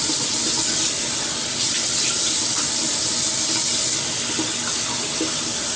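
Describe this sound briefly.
Bathroom sink tap running steadily while the face is rinsed after shaving, with a few faint clicks and knocks.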